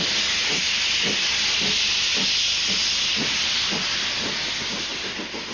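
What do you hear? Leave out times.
DB class 23 2-6-2 steam locomotive 23 105 starting away.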